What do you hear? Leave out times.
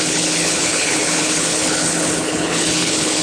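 A wet/dry shop vac runs steadily with a constant hum.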